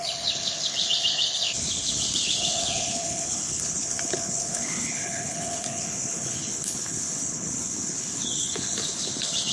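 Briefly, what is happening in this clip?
Woodland ambience: birds singing in short trilled phrases over a steady high hiss. There is soft rubbing and a few light knocks from pasta dough being kneaded and rolled with a wooden rolling pin on a wooden board.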